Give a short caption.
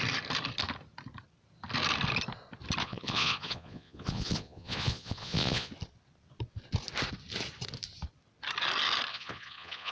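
Handling noise around plastic toy trains and track.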